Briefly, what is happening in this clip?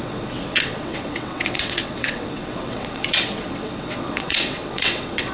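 Kitchen shears snipping through shellfish shell: about ten irregular sharp snips and cracks.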